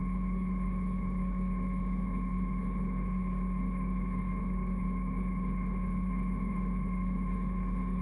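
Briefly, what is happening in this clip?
Towing motorboat's engine running steadily at speed, a constant drone with a thin steady whine above it, over the rush of water.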